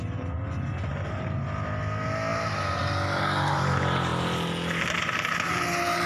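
A car engine revving hard through a burnout over the hiss of spinning tyres, its pitch climbing about one and a half seconds in and again near the end.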